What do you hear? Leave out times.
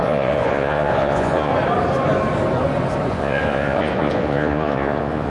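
Indistinct crowd chatter, many voices overlapping in a large indoor hall.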